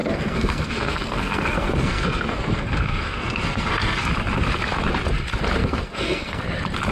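Specialized Enduro mountain bike descending a dirt trail: tyres rumbling over the ground with steady wind buffeting on the microphone, and frequent quick rattles and knocks from the bike over rough terrain.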